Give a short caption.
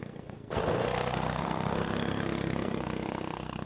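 Go-kart's Predator 212 single-cylinder four-stroke engine running hard at a steady, governed speed as the kart drives across dirt, fading as it pulls away.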